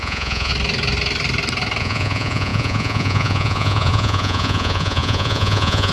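Farm tractor's diesel engine running at low speed while it pulls a dumper trailer, steady and growing louder as the tractor comes closer.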